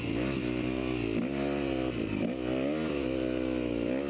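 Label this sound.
motorcycle engine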